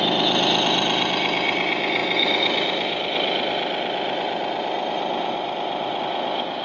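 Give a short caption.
RC model MAN tipper truck's sound module playing a diesel truck engine running steadily.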